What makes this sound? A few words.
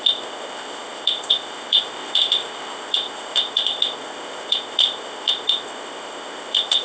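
Geiger counter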